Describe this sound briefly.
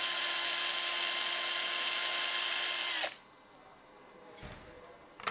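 Electric drill boring a hole into a wooden model-tree trunk blank.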